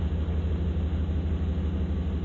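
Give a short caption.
Dodge Ram pickup's engine running steadily at low revs, heard from inside the cab while the truck is slowly backed and manoeuvred.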